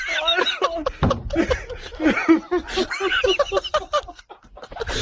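High-pitched human laughter, a quick run of short giggling notes that breaks off briefly about four and a half seconds in and then starts again.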